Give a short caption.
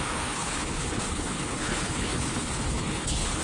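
Steady background noise of a large airport terminal corridor, with a few short hisses.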